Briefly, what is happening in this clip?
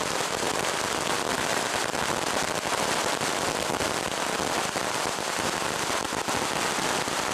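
Long strings of firecrackers going off on the road in a dense, continuous crackle of rapid bangs, with no pause.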